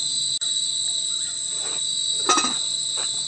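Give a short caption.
Steady high-pitched insect chorus with no breaks.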